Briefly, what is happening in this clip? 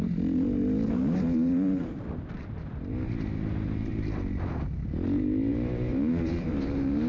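Motocross bike engine revving up and falling back again and again as the throttle is opened and closed around the track. A few times it drops off sharply when the throttle shuts.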